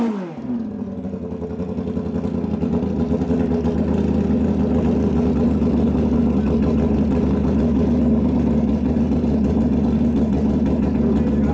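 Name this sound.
motorcycle engine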